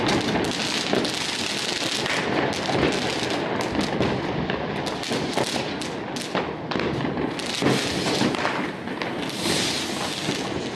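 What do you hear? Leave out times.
Fireworks going off: a dense, unbroken crackle of many firecrackers and rockets, with sharper bangs scattered through it.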